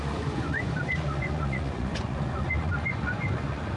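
A small bird chirping in two short runs of quick notes, alternating between a higher and a lower pitch, about a second in and again near three seconds, over a steady low rumble.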